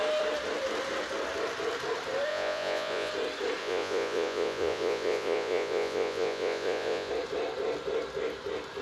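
Lionel LionChief John Deere 0-8-0 toy steam locomotive's built-in sound system playing a rhythmic steam chuff as the train runs, with a whistle blast ending just under half a second in and a second short whistle blast about two and a half seconds in.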